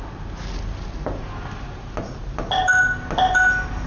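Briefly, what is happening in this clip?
Pen writing on the glass screen of an interactive whiteboard: a few faint clicks and taps.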